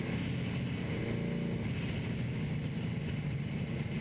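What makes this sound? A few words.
race car engine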